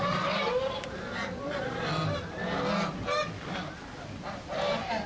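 Geese honking: many short calls, overlapping and repeating.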